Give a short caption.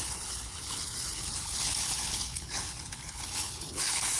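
Dry fallen leaves and grass rustling and crackling as a hand pushes through and parts them, in several bouts.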